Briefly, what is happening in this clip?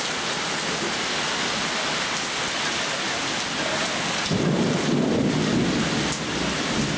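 Heavy thunderstorm downpour from a tropical storm, rain hissing steadily on the screen enclosure and foliage.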